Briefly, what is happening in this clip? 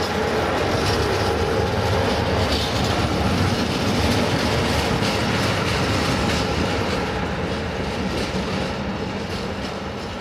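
Class 43 (040-EC) electric locomotive and its loaded hopper wagons passing at close range. A steady humming tone rides over the rush of the train.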